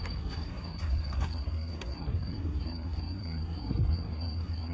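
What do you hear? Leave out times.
An insect chirping steadily.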